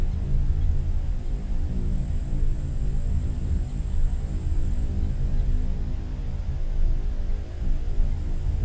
Lithuania, Sudeikiai, in the tube
small microphones placed in the two metallic tubes
21 July 2015